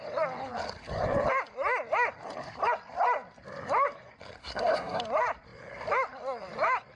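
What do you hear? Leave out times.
Dogs barking and yipping as they play-wrestle.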